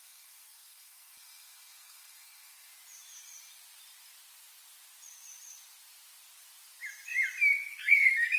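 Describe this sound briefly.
A songbird singing outdoors.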